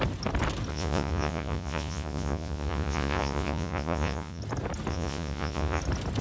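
Slinky Dog Dash roller coaster train running along its steel track, wheels rattling and clacking continuously over a low rumble, with wind buffeting the microphone.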